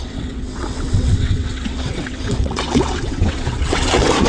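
Ambience aboard a small fishing boat at sea: a low rumble with scattered knocks, and a faint steady hum that stops about three seconds in. It grows louder near the end.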